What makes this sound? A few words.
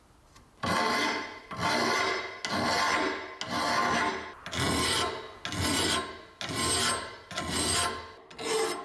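file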